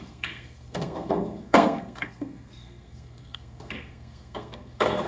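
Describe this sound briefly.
Pool balls being struck with a cue and clacking together on a pool table, with several sharp knocks and dull thunks as the balls hit and settle.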